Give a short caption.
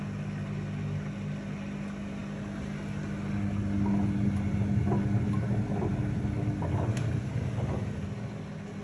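Privileg top-loading washing machine running.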